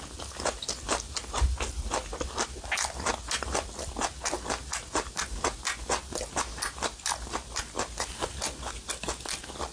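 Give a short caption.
Crunchy chewing of a mouthful of raw vegetables (bean sprouts, lettuce, cabbage, carrot and cucumber): a dense, unbroken run of crisp crunches and mouth clicks.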